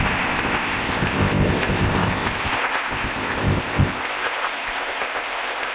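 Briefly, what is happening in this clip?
Heavy rain pouring steadily.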